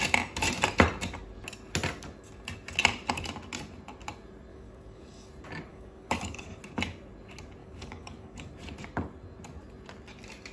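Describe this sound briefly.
Plastic pens clattering against one another and against a clear acrylic pen holder as they are picked up and dropped in: irregular clicks and rattles, with several louder clusters.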